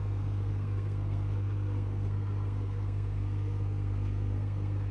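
Steady low electrical hum with a light hiss from running pond filter equipment.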